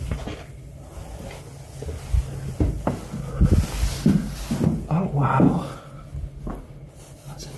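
Hushed whispering from a person, low and broken up, with a few soft thumps.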